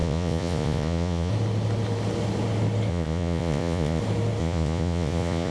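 Steady cabin noise of a Boeing 767-300 taxiing, heard beside the wing engine: the jet engine running at low taxi power with a constant low hum and a fainter steady higher tone over a rushing noise.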